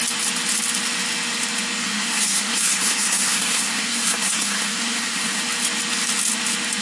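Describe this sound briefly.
Gloved hands rubbing brown antique gel into a leather strap on crinkly craft paper, with scattered rustling and rubbing.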